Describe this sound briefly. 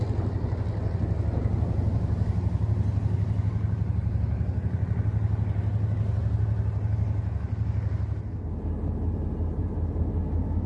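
Diesel locomotive's engine running close by with a deep, steady rumble as it moves its passenger train slowly past.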